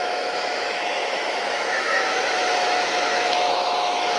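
Handheld hair dryer running steadily and very noisy: a constant fan whine over a rush of blown air.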